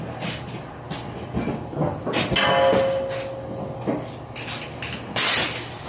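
Workshop handling noises: a sharp metallic clang about two and a half seconds in that rings on for about a second, then a short hissing burst near the end, with a few light clicks and knocks between.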